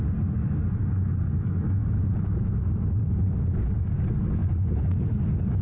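Steady low rumble of a car's engine and tyres, heard from inside the cabin as it drives along a rough street.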